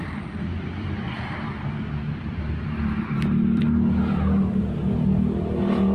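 A motor vehicle engine running, a low steady hum that grows louder about three seconds in.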